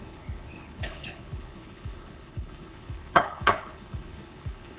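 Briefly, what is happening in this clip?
Cooked asparagus and mushrooms being picked and tipped out of a small stainless steel pan over the heat, with sizzling in the pan. A few sharp metal knocks and scrapes against the pan.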